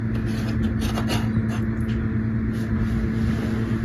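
A steady low hum with a few faint, light clicks and rustles of handling over it.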